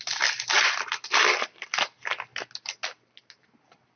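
A 2011-12 Upper Deck SPx hockey card pack being torn open by hand: its wrapper crackles and crinkles in a quick run of tearing sounds. It stops about three seconds in.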